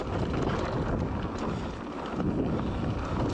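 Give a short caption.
Heavy wind buffeting on the microphone over the rumble and rattle of a mountain bike rolling down a dirt trail.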